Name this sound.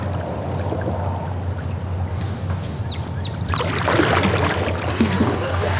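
kayak paddle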